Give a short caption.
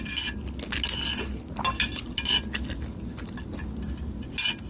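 Close-miked chewing and biting of hard Nacho Cheese Doritos taco shells.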